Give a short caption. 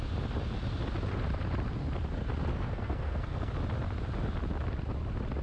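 Heavy wind rumble on the microphone of a motorcycle at highway speed, with the engine's drone underneath, its pitch gliding up and down with the throttle.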